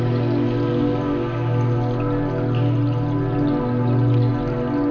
Gladbach, Mönchengladbach, Deutschland - mönchengladbach, alter markt, city church
Inside the old city church. The sound of evening bells coming from outside into the church hall accompanied by water sounds and finally a tune played on a bottle glass instrument.
soundmap nrw - social ambiences, art places and topographic field recordings